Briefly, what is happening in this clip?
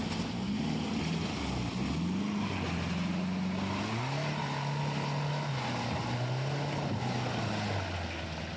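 An off-road vehicle's engine working over rough ground, its pitch rising and falling again and again.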